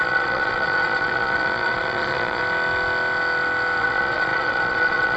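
Motor of a radio-controlled model boat, heard close up from its deck, running at a steady speed with a constant whine.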